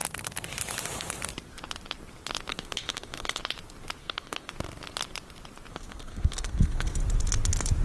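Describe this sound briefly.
Wood fire crackling and popping with sharp irregular snaps.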